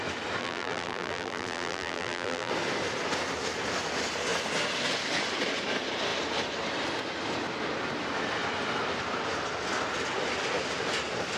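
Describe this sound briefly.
Double-stack intermodal well cars rolling past on the rails: a steady, loud rumble and clatter of steel wheels on track.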